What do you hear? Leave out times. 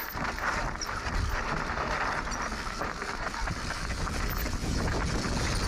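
Mountain bike descending a rough dirt trail: tyres rolling and the bike rattling over bumps. The noise builds steadily as it picks up speed.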